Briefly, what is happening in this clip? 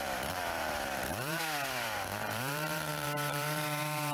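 Two-stroke chainsaw with a freshly hand-filed chain cutting through a large log at high revs.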